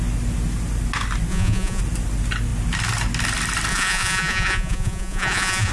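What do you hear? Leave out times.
Hand work on a metal cable-TV amplifier housing and its connectors: scattered sharp clicks and taps of metal parts and tools.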